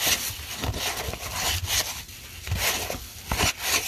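Cardboard baseball cards sliding and rubbing against each other as a hand-held stack is flipped through one card at a time: a series of short, irregular scraping swishes.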